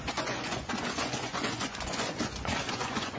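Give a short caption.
Plastic snack wrappers crinkling and rustling as packets are handled and packed into plastic baskets, with light knocks against the baskets.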